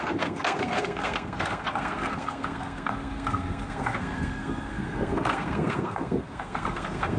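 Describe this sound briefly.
Diesel engines of a dump truck and a CAT 320D excavator running at work while the truck tips a load of soil. There is a steady whine over the engine noise and many sharp knocks and clatters throughout.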